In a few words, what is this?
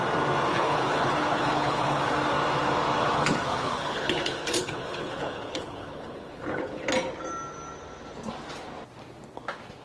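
lathe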